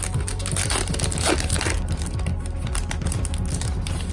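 Foil wrapper of a Panini Hoops basketball card pack crinkling and crackling as it is torn open and the cards are pulled out, loudest about one and a half seconds in.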